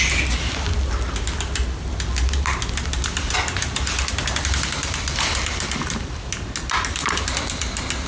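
Child's bicycle rear-hub freewheel ticking as the bike is wheeled slowly along: a long, faint run of rapid, even clicks, with a few sharper single clicks.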